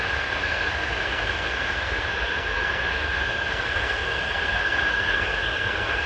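Antonov An-124-100's four Progress D-18T turbofan engines running at low taxi power as the freighter rolls by. A steady rushing noise with one steady high whine over a low rumble.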